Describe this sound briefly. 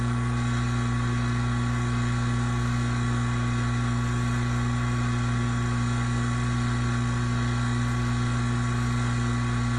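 Refrigeration vacuum pump running with a steady, unchanging hum as it pulls a deep vacuum on the manifold gauges, down around 11 microns.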